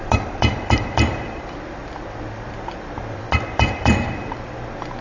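Sharp metal-on-metal blows struck on a screwdriver used as a punch against the new bushing in a Chrysler 42RLE transmission's front pump housing, staking it to form stops that hold the bushing in place. Five quick blows about a third of a second apart, then after a pause three more, each with a short ring.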